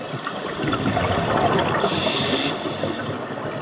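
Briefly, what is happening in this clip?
Scuba diver breathing through a regulator underwater.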